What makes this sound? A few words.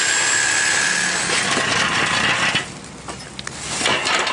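power saw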